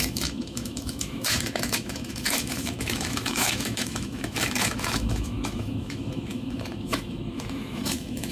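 Foil Pokémon booster pack wrapper being torn open and crinkled in sharp crackles. The loudest come about one and a half seconds in and again near four seconds, with only faint rustling in the second half.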